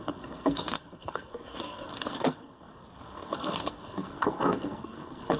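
Irregular knocks and rustles as a well pipe is worked up and down by hand to draw water through a newly fitted foot valve, with one sharper knock a little before halfway through.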